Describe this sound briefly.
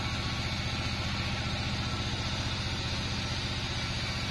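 A 36-inch band sawmill running steadily while kapok (randu) logs are fed through the blade.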